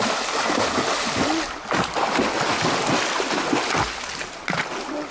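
Water splashing and sloshing as a swimmer dives and moves in a river, over the steady rush of the flowing water. A few sharper splashes stand out, about two seconds in and again near four and five seconds.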